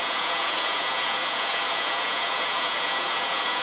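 Steady hiss of static from a 1951 Zenith Porthole television's loudspeaker, with no station tuned, and faint steady tones running through it. A few faint clicks sound over it.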